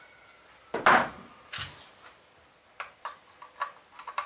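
Knocks and light clicks of guitar parts being handled on a workbench while the neck, its screws and bushings are being taken off. There is one sharp knock about a second in and a softer one just after, then a quick run of small clicks and taps.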